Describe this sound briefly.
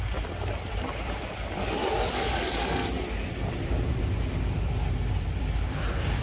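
Engine and road noise of a moving car heard from inside it.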